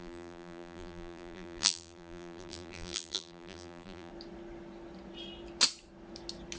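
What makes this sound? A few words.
desoldering pump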